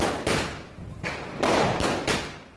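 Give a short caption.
Fireworks going off.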